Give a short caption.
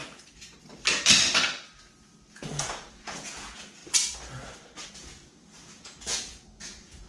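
Rummaging through and gathering wooden scraps: irregular clattering, rustling and scraping of loose wood pieces.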